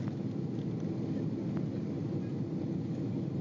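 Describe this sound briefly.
Jet airliner engines and airflow heard from inside the passenger cabin, a steady low rumble that keeps an even level.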